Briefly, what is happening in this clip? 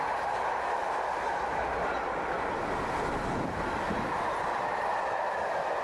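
Electric-hauled freight train of covered sliding-wall wagons rolling past at speed.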